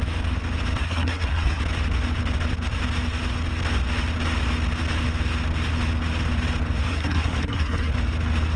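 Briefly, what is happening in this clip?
Track car's engine pulling hard and steady down a long straight, its note rising slowly, heard from outside the car over a rush of wind.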